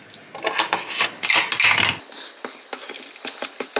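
Spoon clicking and scraping against a plastic food tub while rice flour and almond milk are stirred together, with a few sharper knocks about one and a half to two seconds in, then fainter clicks.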